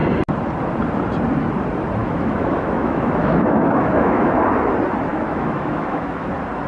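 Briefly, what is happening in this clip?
The two F100 turbofan engines of a USAF F-15E Strike Eagle, heard as it banks round and comes in to land with its gear down.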